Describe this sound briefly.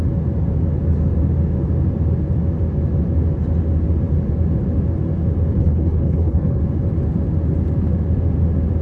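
Steady cabin noise of an Airbus A321 in flight: a constant deep engine and airflow rumble, with a few faint steady tones above it.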